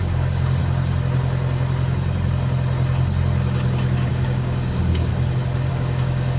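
Hydraulic excavator's diesel engine running steadily at idle, heard from inside the operator's cab as an even low hum.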